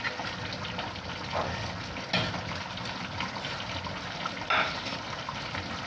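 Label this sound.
serving utensils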